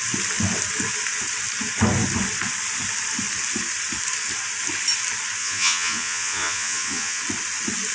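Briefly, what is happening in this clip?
Battered cauliflower pakoras deep-frying in hot oil in a karahi: a steady sizzle with many small crackles and pops.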